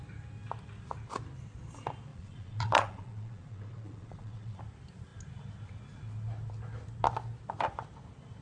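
Kitchen knife cutting through a peanut-filled Cadbury Fuse chocolate bar on a hard surface: scattered small clicks and taps, with a sharper tap about two and a half seconds in and two more around seven seconds in. A low steady hum runs underneath.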